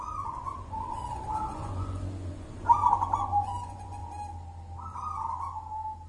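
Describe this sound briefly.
Zebra dove (perkutut) cooing in a long series of phrases.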